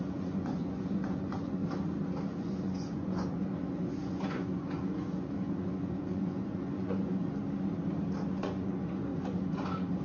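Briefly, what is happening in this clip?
Metal wok ladle clanking and scraping irregularly against a steel wok as food is stir-fried, over the steady, even hum and roar of a commercial gas wok range.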